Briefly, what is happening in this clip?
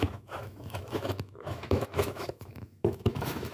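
A pocket knife slitting the packing tape on a cardboard box, and the tape and cardboard tearing and scraping as the flaps are worked open, in irregular strokes with short pauses.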